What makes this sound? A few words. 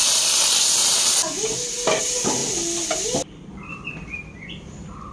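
frying pan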